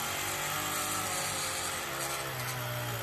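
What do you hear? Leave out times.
Echo two-stroke string trimmer on a guide wheel, running at cutting speed while edging grass along a concrete path. Its engine note wavers with the throttle.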